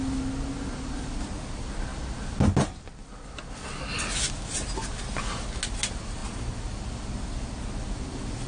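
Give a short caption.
Metal brake master cylinder parts handled and set down on a workbench: scattered sharp knocks and clinks.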